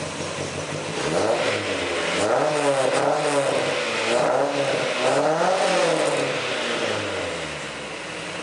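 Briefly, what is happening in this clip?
Chevrolet Corsa's 2.0 8-valve four-cylinder engine heard from behind at the tailpipe, running through a newly fitted exhaust manifold.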